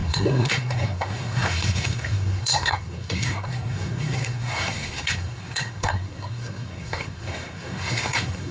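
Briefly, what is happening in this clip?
A metal spoon clinking against a steel pot and a ceramic plate as pieces of fish, tomato and onion are moved into the pot, in irregular sharp clinks over a low steady hum.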